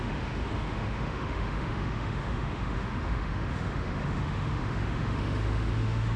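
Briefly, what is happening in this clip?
Outdoor market ambience: a steady rumble of road traffic with scattered faint voices.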